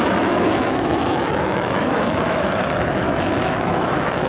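Jet noise from a Swiss Air Force F/A-18 Hornet's twin General Electric F404 turbofans as it flies overhead: a loud, steady rush of engine sound.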